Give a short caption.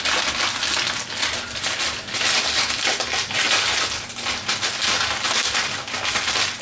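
Clear plastic bag crinkling and crackling as a folded cloth is worked back into it, a dense run of small crackles.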